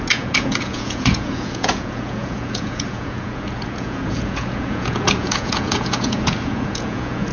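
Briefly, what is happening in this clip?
Sharp plastic clicks and taps of a Logitech G Pro Wireless mouse's shell and parts being fitted back together and handled during reassembly.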